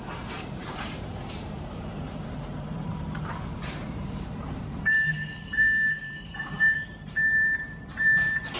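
Concrete mixer truck's diesel engine running steadily, then its reversing alarm beeping five times, about one beep a second, as it backs up; a steady hiss comes in near the end.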